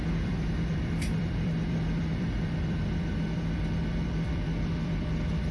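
Cabin noise inside a Boeing 737-800 taxiing after landing: its CFM56-7B engines at idle give a steady low hum with a droning tone over a rumble. A single sharp click about a second in.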